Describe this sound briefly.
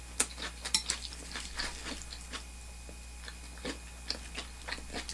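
A person chewing and crunching food in irregular bursts of small crisp clicks, from a meal of raw horse meat with sliced onion and a bowl topped with crisp kakiage tempura. A steady low hum runs underneath.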